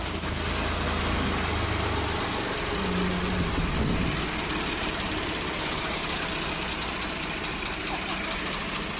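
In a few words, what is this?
tractor engine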